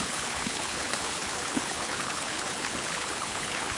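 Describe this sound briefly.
Steady splashing and pattering of water falling onto a swimming pool's surface from spray jets, mixed with a swimmer's backstroke splashes.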